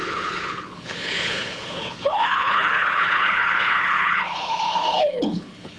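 High-pitched shouted kung-fu fighting cries: two short yells, then one long held cry whose pitch drops away near the end.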